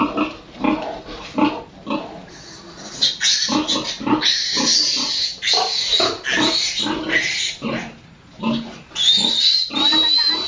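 Piglet squealing in a run of short cries while held up by its legs and restrained for an injection, then one long high-pitched squeal near the end.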